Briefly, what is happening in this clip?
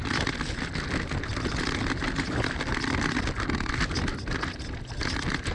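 Mountain bike riding fast down rocky dirt singletrack: continuous tyre rumble with constant clattering and rattling of the bike over stones.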